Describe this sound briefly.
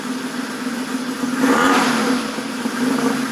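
Citroën GS's air-cooled flat-four engine running steadily as the car pulls slowly out of the garage past the camera.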